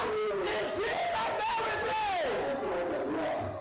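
A man shouts a prayer loudly into a microphone, his voice strained, with a long cry falling in pitch about two seconds in. Many other voices pray aloud at the same time around him.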